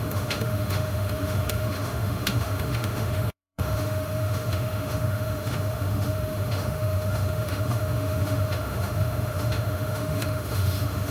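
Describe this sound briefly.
Light, irregular metal clicks and taps from pliers and a screwdriver working a steel ball-handle and nut on a brass lathe cross-slide dial, over a steady hum.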